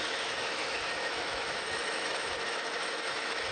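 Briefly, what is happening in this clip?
Metal lathe running.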